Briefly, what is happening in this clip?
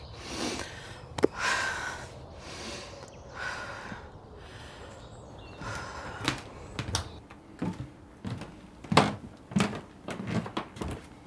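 A young woman's heavy, uneven breathing.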